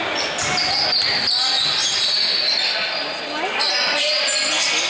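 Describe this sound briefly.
A basketball bouncing and being dribbled on a hardwood gym floor, the knocks echoing in the large hall, under steady talking from players and spectators.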